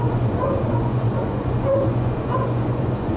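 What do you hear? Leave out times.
A steady low hum, with short faint tones scattered through it.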